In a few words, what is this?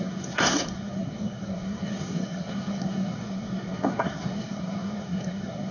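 handling noise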